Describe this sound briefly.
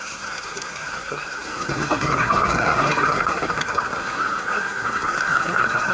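Underwater sound heard through a GoPro's waterproof housing: a diver's scuba regulator breathing as a muffled water noise.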